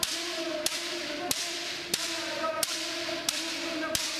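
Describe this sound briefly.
Bamboo shinai strikes in a kendo yeon-gyeok (kirikaeshi) drill.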